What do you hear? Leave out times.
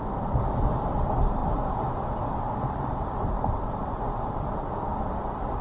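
Steady road noise of a car driving: tyre and engine noise as an even, unbroken hiss, heaviest in the low and middle range.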